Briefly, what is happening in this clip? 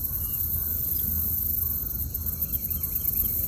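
Steady high-pitched chorus of insects such as crickets, over a low, even rumble.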